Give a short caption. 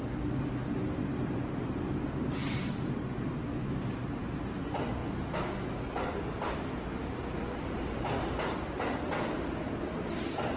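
New York City subway train running through the station with a loud, steady rumble.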